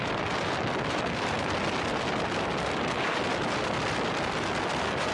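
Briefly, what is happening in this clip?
Steady wind rush on the microphone of a BMW motorcycle riding up a gravel road, mixed with the bike's engine and tyre noise.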